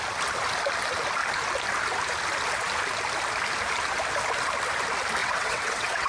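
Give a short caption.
Shallow creek running over and between rocks: a steady rush of flowing water.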